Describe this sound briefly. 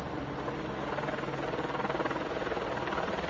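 Helicopter flying overhead: a steady drone of rotor and engine.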